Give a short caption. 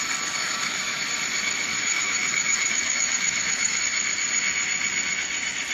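N scale Bachmann Dash 8-40CW model diesel locomotives running with DCC sound: a thin, high diesel engine sound from the tiny onboard speaker, mixed with the rolling noise of the freight cars on track.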